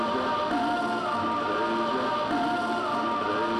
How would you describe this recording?
At the cologne ART fair. A record loop sound installation about a jewish singer. soundmap rw - art places, social ambiences and topographic field recordings